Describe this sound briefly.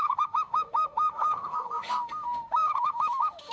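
Zebra dove (perkutut) singing: quick runs of short, high cooing notes, repeated in several phrases with brief pauses between.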